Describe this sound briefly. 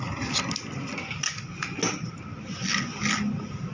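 Small metal parts and a screwdriver clinking and scraping against a juicer motor's housing as the rewound motor is reassembled: a string of sharp, irregular clicks and clinks.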